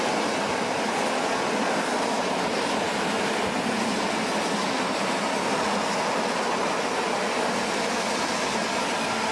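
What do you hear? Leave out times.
A long freight train of open-top coal wagons rolling steadily past: a continuous rush of wheel-on-rail and wagon noise, with a faint thin wheel whine above it.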